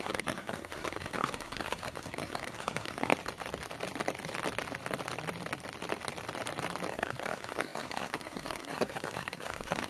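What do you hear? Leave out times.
Steady rain falling, a dense patter of drops on the surfaces around.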